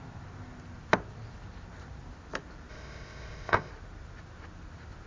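Three short sharp clicks, about a second and a half apart, the middle one fainter, from fingers tapping and handling the frame of a new cabin air filter.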